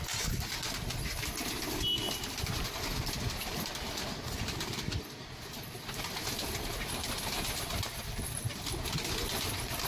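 Pigeons in a wire-mesh loft flapping their wings as they are disturbed, with cooing and scattered clicks and knocks.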